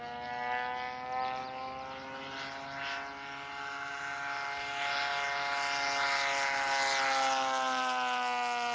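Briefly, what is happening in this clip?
Desert Aircraft DA-100 twin-cylinder two-stroke petrol engine and propeller of a giant-scale MX-2 aerobatic RC plane, running in flight as the throttle is worked.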